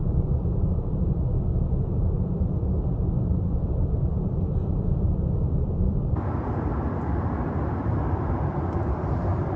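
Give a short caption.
Steady noise of a jet airliner in flight heard from inside the cabin, engines and airflow together.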